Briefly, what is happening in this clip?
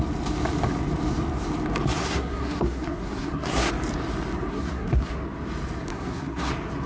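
Hands crumbling and squeezing dry cement powder and breaking a molded cement block, giving gritty crumbling with a few sharp crunches scattered through. A steady low hum runs underneath.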